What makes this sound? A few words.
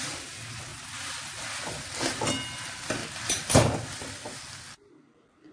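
frying food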